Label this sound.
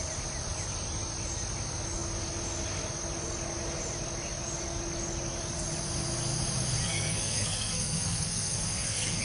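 cricket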